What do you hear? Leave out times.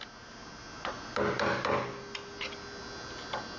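Hammer striking a screwdriver driven in behind the old, leaking tine-shaft seal of a Troy-Bilt Tuffy tiller's gearbox to work the seal out.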